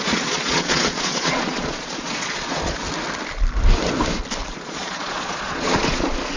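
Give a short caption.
Steady dry rustling and crinkling of disposable absorbent pads and salt being handled as whitefish fillets are salted.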